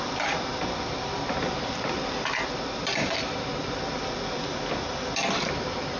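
Metal spoon knocking and scraping against a stainless skillet while fettuccine in cream sauce is stirred: a handful of sharp clacks spaced a second or two apart.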